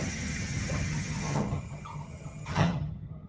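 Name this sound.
train air system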